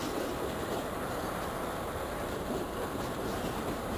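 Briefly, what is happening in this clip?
Passenger train carriages of the Vitória–Minas railway (EFVM) running along the track, heard from an open carriage door. There is a steady rumble of steel wheels on rail, with irregular clickety-clack over the rail joints.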